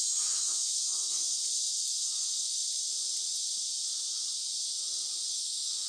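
Steady, high-pitched chorus of crickets and other insects.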